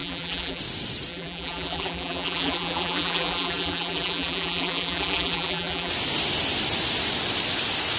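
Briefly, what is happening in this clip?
Sea surf washing onto the shore.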